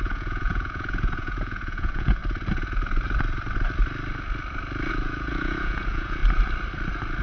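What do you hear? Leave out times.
Honda CRF250X dirt bike's single-cylinder four-stroke engine running steadily while riding, with frequent knocks and rattles from the bike over rough trail, heard through a bike-mounted camera.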